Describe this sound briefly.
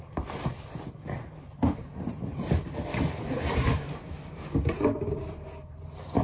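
A cardboard subscription box and its packed contents being handled, with rustling and light knocks.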